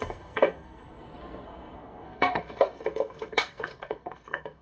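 Stainless-steel mixing bowl clinking and knocking as seasoning is worked into chicken in it. Two sharp knocks come within the first second, then a quieter stretch, then a quick run of clinks and knocks from about two and a half seconds in.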